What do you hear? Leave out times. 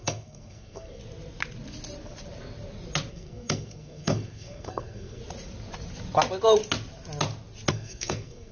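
Wooden pestle pounding green nhót (oleaster) fruit in a plastic bowl: irregular sharp knocks in clusters, with short pauses between them.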